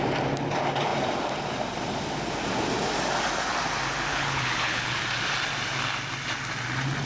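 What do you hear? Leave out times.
Hummer H2's V8 engine running steadily at low speed as the truck drives along a muddy trail, tyres rolling and splashing through wet mud.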